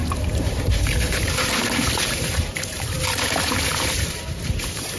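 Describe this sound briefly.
Hands squeezing and crumbling a wet sand-cement block over a bowl of water: gritty crunching, with wet crumbs and water trickling and splashing into the bowl.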